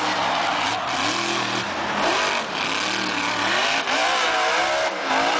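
Max D (Maximum Destruction) monster truck's engine revving hard, its pitch rising and falling again and again under a dense, steady wash of noise.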